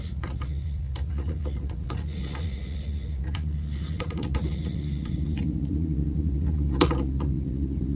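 Small, irregular plastic clicks and taps as an action figure's joints and accessories are posed by hand, with one sharper click about six and a half seconds in, over a steady low hum.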